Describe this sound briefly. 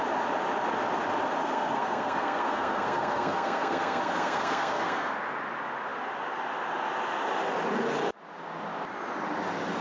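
Ford Mustang Mach 1's 5.0-litre all-aluminium V8 through its Active Valve Performance Exhaust, running on the road.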